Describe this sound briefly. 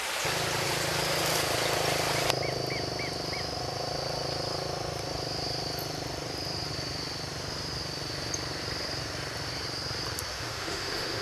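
Insects chirping in a steady, high, pulsing trill over a low hum.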